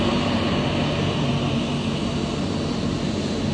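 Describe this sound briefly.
Jet engines of a taxiing Boeing 787 airliner, a steady rushing engine noise.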